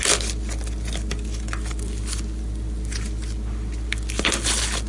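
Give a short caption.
Thin clear plastic bag crinkling and tearing as it is peeled open off a lump of slime.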